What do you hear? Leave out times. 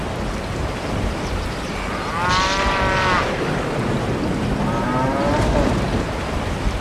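Cows mooing: a pair of calls.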